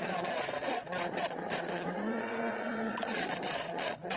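Small DC motor of a homemade chili cutter running, its whine sagging and climbing back up in pitch about three times as green chilies are pushed into the cutter. Rapid clicks as the chilies are chopped.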